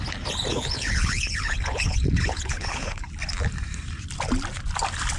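Wind rumbling on a body-worn camera microphone, with scattered knocks and rustles from handling a spinning rod and reel; the loudest knock comes about two seconds in.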